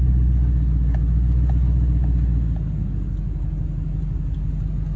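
Pickup truck's engine and drivetrain rumbling low and steady, heard from inside the cab while driving slowly; the rumble drops a little in level about halfway through. A few faint ticks, about two a second, sound in the first half.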